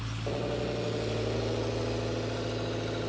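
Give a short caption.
Motors of a large radio-controlled excavator running with a steady low hum.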